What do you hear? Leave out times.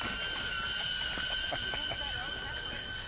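Hover X1 palm-sized drone flying nearby, its propellers giving a steady high-pitched whine with several overtones while it follows its subject.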